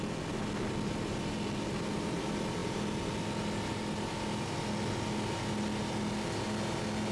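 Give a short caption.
Single-engine ultralight aircraft's engine and propeller heard from inside the cockpit at takeoff power.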